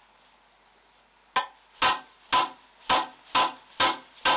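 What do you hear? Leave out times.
Hammer striking nails into wooden beams.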